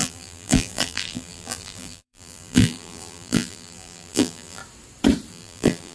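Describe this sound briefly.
Sharp, irregular blows of a tool striking bamboo, about a dozen in all.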